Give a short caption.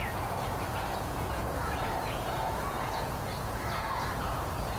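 Birds calling in the background: scattered short chirps and quick downslurred notes, with a few lower harsher calls, over a steady low rumble.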